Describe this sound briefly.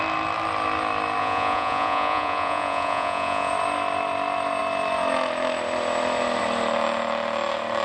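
Diesel engine of a pro stock semi truck running hard under full load while it pulls a weight-transfer sled.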